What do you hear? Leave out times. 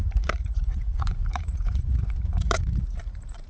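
Doberman gnawing a frozen raw pig's foot: irregular clicks and crunches of teeth on meat and bone.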